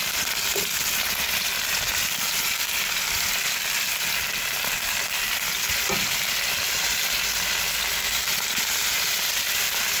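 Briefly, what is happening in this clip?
Seasoned chicken wings sizzling steadily as they fry in hot oil in a large steel pan, with a few sharp clicks.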